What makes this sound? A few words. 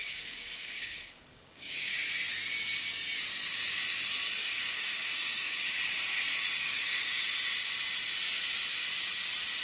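servo motor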